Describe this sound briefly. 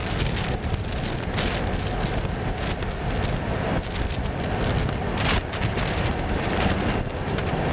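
Wind buffeting the microphone: a steady low rumble broken by frequent crackles.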